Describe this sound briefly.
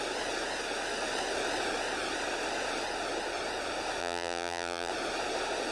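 Steady, unbroken rush of fast-flowing river water churning over rapids.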